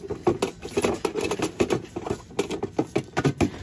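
Plastic food storage container and its sliding lid being handled: a run of irregular clicks and knocks, the loudest about three and a half seconds in.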